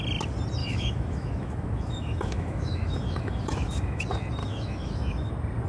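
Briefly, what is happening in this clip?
Tennis rally on a hard court.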